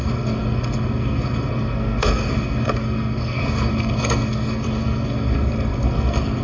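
One sharp click about two seconds in, with a few fainter clicks, as a new dashboard air vent and its ring are worked into place by hand. A steady low hum runs underneath.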